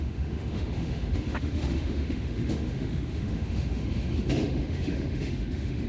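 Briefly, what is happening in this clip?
Freight cars of a slow-moving CN freight train rolling past close by: a steady rumble with irregular clicks and clanks from the wheels over the rail joints.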